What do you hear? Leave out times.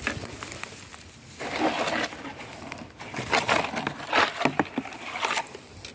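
Dry grass, twigs and cardboard rustling and crackling as they are trampled and handled, with irregular crunches and knocks from scrap being moved.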